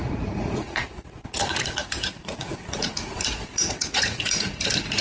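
Coffee poured over ice cubes in a glass, stopping about half a second in. Then a long metal spoon stirs the drink, clinking quickly against the ice cubes and the glass.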